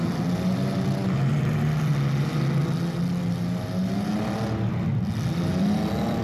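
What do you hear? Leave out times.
Compact demolition derby cars' engines revving hard in repeated surges.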